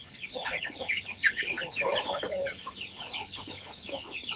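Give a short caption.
Indonesian kampung (village) chickens clucking, with many high chirps all through.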